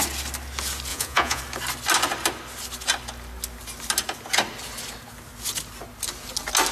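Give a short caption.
Irregular clicks, knocks and rustles of gloved hands working wiring and plastic connectors down beside a car battery in an engine bay.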